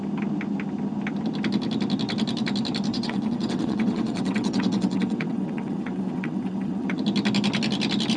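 Myford lathe turning a brass hex bar in its chuck: a steady motor hum with about three light ticks a second. The tool cuts the hex corners into a taper twice, from about one to five seconds in and again near the end, each cut a rapid, high-pitched rattle.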